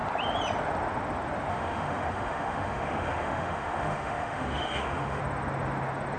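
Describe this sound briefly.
A bird calling.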